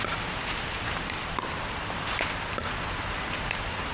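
A hard plastic pickleball being struck by a paddle and bouncing on the hard court: about seven sharp, short pocks at uneven intervals.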